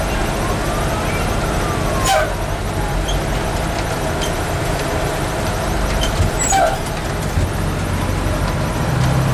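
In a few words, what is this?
siren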